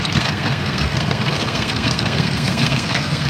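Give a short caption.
HO scale model coal train rolling past on the track.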